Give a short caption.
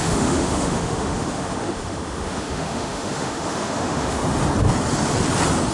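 Sea waves crashing and surging against rocks.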